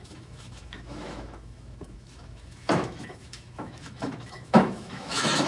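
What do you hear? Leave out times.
A heavy CVT transmission case being turned over and shifted on a workbench: a few hard knocks and thumps of the metal case against the bench, with scraping as it slides.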